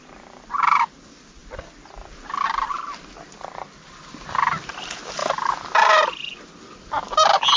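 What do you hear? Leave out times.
Sandhill cranes calling.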